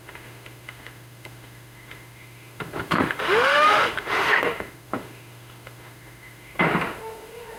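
Handling sounds as a TV's power supply board is fitted back into its metal chassis and screwed down: scattered knocks and clatter. A short rising-and-falling tone comes about three and a half seconds in, and a sharp click just after is the loudest sound.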